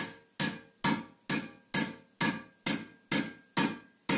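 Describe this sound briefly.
Hammer blows on a steel drift, driving a freshly turned bushing into the pivot bore of a snowmobile suspension arm.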